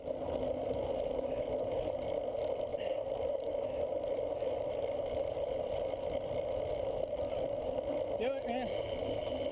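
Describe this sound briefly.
Steady wind and riding noise picked up by a handlebar-mounted camera on a cyclocross bike moving over grass and dirt: the rush of air with tyre rumble and bike rattle beneath it, broken by a few brief dropouts.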